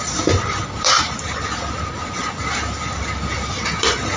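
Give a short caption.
Metal spoon clinking against a stainless steel plate while food is served: three short sharp clinks.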